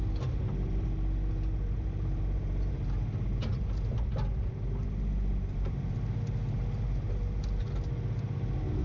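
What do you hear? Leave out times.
Takeuchi TB125 mini excavator's diesel engine running steadily, heard from inside the cab, with a hydraulic whine that comes and goes as the arm and thumb work.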